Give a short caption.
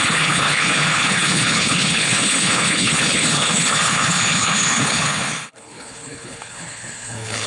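Radio-controlled scale model helicopter flying past: steady rotor and drive noise with a high whine that slides up and down in pitch, growing louder as it passes low.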